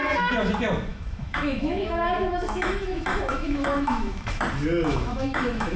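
Doubles table tennis rally: the ball clicks sharply off paddles and table in a quick back-and-forth, about two to three hits a second, starting about a second in. Men's voices are loudest at the very start, with fainter voices under the rally.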